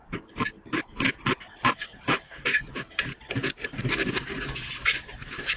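Junior hacksaw cutting a 12 mm aluminium rod at a 45-degree angle in a 3D-printed miter box. Short rasping strokes come in a quick, even rhythm and run together into a steady rasp for about a second and a half near the end.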